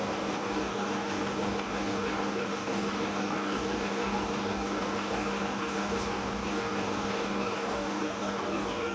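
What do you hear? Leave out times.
A motor running at a steady speed, giving an even, unchanging hum.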